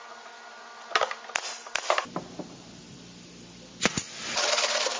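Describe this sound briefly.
Scattered sharp wooden taps and clicks as plywood strips and a glue bottle are handled on a wooden worktable.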